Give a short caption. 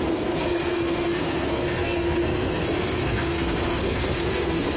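A BNSF locomotive's Nathan K5HL five-chime horn finishing the grade-crossing signal.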